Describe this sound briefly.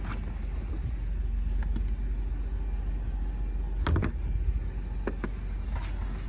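Mercedes-Benz E250's boot being opened and handled.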